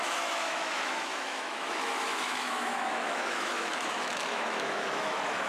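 A pack of dirt-track stock cars racing around an oval: many race car engines running together, loud and steady, their pitches overlapping.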